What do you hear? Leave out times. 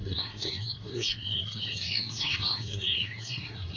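Many caged songbirds chirping and twittering together.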